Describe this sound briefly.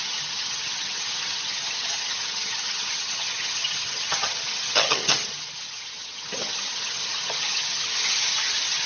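Liver, onions and tomatoes sizzling steadily as they fry in oil in a pot on a gas stove.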